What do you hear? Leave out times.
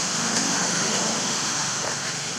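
Outdoor ambience in dry woodland.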